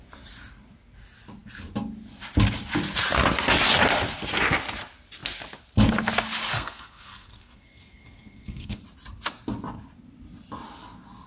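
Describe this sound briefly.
Paper pages of an assembly manual being handled and turned.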